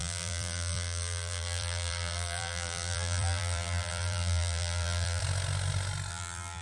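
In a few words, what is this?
diesel engine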